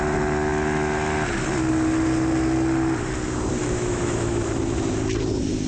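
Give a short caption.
Mini bike's single-cylinder engine, a ZS190 swapped into a Honda CT70, accelerating hard up through the gears. Its pitch climbs and drops at each shift.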